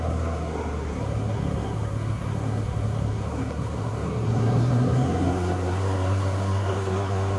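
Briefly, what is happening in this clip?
A car engine running under way, rising in pitch as it accelerates and falling back as it eases off, several times over.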